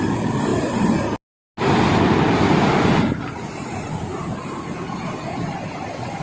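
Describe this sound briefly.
Fast, muddy river water rushing over rock rapids, a steady rushing noise.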